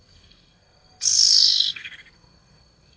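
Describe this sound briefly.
Caged ioras, a female sirtu with a male cipoh, calling.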